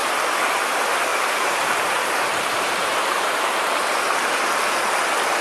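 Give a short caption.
Steady rushing of shallow stream water running over a riffle.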